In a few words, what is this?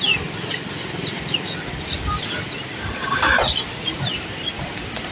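birds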